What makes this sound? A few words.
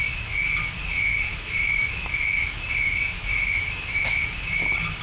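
cricket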